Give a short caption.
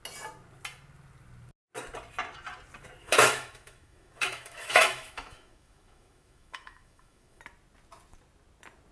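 Metal kitchen utensils clanking against an iron kadhai and being set down.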